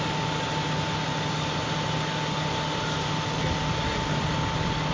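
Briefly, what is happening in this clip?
Steady low idling of truck engines.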